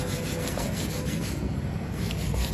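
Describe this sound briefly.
Folded paper towel wet with thinners rubbed back and forth over the painted side of a 50 lb Trenton anvil, wiping excess paint off the raised lettering.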